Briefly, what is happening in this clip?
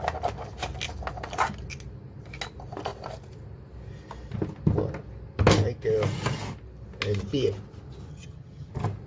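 Electrical cable and small objects being handled on a wooden workbench: scattered clicks, knocks and light clinks at an uneven pace, with a few louder clusters of knocks.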